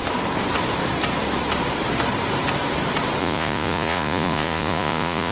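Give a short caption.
Window-patching machine for tissue-box blanks running at speed.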